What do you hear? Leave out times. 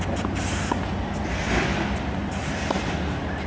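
Tennis ball being hit and bouncing during a rally: a series of sharp pocks.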